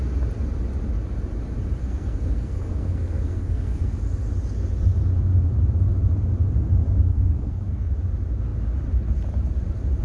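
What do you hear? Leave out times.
Steady low road and engine rumble heard inside the cabin of a moving van-type car.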